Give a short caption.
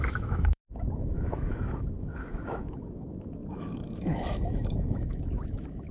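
Wind buffeting an action camera's microphone and water slapping a plastic kayak hull, with the mechanical winding and clicking of a spinning reel cranked under load from a hooked fish.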